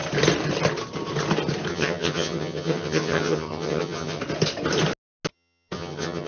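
Rummaging through makeup: plastic eyeshadow cases and compacts clicking and knocking together in quick, irregular taps. The sound cuts out completely for under a second near the end.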